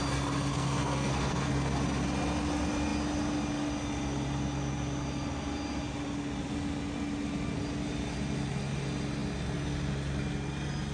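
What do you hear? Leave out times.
Massey Ferguson GC2300 compact tractor's three-cylinder diesel engine running steadily while it pushes slush with its front plow.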